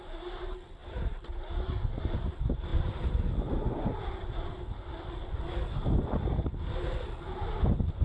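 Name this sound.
wind noise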